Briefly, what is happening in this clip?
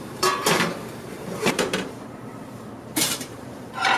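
Kitchen cooking sounds: scattered clinks and knocks of utensils and dishes, and a rustling scrape of coarse salt being spread by hand in a frying pan, with one sharp knock just after it.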